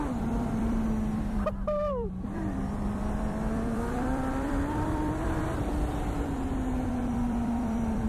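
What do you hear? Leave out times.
Suzuki GSX-S1000's 1000 cc inline-four on its stock exhaust, accelerating hard.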